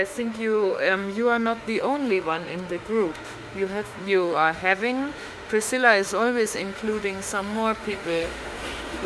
Main Street Office Block, Bulawayo, Zimbabwe - Hope above Bulawayo
Hope Ranganayi tells of her stories as a woman filmmaker who is wheelchair bound. The conversation took place on a balcony of an office block above Bulawayo where Hope is working as a graphic designer.